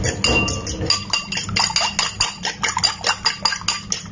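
A metal fork clinking rapidly against a ceramic bowl while beating two raw eggs, about five quick clicks a second.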